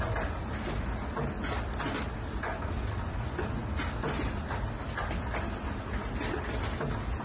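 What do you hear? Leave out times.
Scattered clicks and taps.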